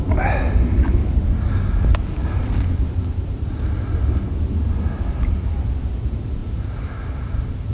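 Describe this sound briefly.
Wind buffeting the microphone on a choppy lakeshore, a low uneven rumble, with a few faint, brief higher sounds.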